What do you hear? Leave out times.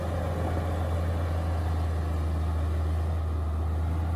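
Komatsu D53A crawler bulldozer's diesel engine revving in short pulses.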